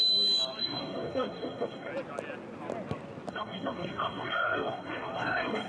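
A referee's whistle blown for kick-off: one loud, steady, shrill blast lasting about a second. Then voices call out across the pitch, with a few sharp thuds of the ball being kicked.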